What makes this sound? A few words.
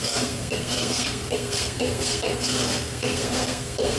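transfer tape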